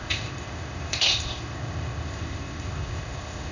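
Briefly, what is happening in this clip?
Kitchen knife cutting a slice of baked pizza on a glass plate: a few sharp clicks and scrapes as the blade meets the plate.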